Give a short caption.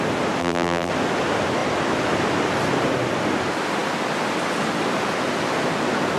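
The Aare river rushing through a narrow rock gorge: a loud, steady noise of fast-flowing water.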